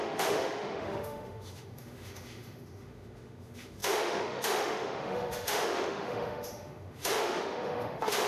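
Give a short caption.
Handgun shots fired in quick strings, mostly as close pairs, each ringing with heavy echo off the range's hard walls. There is a short lull after the first two strings before the firing picks up again.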